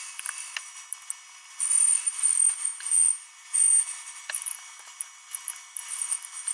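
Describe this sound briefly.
Hand-tool work on a turbo's compressor backplate: a hex key turning and seating the backplate screws, with sharp metal clicks and scrapes.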